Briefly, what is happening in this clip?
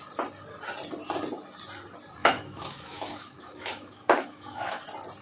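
Hand rubbing and mixing dry gram flour (besan) with spices in a stainless-steel bowl: irregular scraping and light clicks of fingers and bangles against the steel.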